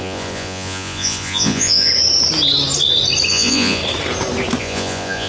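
Birds calling: a cluster of high chirps and short whistled notes starts about one and a half seconds in and lasts a couple of seconds, over a steady background hiss.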